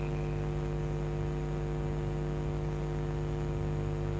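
Steady low electrical mains hum with a light hiss.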